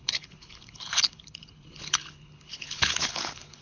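Scattered crunches and clinks of broken glass and rubble being shifted, a few sharp ones spread through the first two seconds and a denser cluster about three seconds in.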